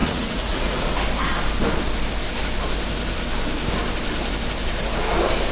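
Blue coloured pencil shading on paper: a steady, scratchy rubbing of quick back-and-forth strokes.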